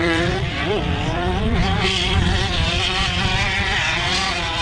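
A Pro Circuit-built 2020 Yamaha YZ125 two-stroke engine is revving hard as the motocross bike is ridden. Its pitch climbs sharply at first, dips and climbs again about half a second in, then stays high and wavers with the throttle.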